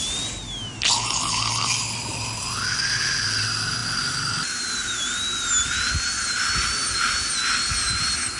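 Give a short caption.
High-speed dental handpiece whining as its small round bur cuts decay out of an upper front tooth to prepare it for a composite filling. The whine's pitch dips and wavers as the bur bears on the tooth, and it breaks off briefly a few times before starting again.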